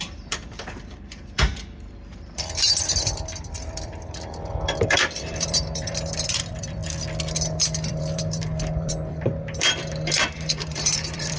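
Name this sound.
tow hitch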